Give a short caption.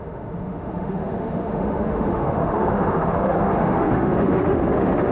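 Steam locomotive 01 2066 working hard up a gradient as it approaches, its exhaust growing steadily from faint to loud.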